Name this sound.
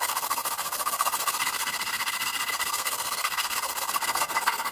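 hand file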